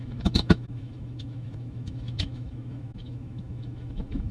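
Small plastic clicks and taps from a Trackmaster toy engine's motor chassis being handled and worked with a small screwdriver. A couple of sharp clicks come about half a second in, with lighter ticks after, over a steady low hum.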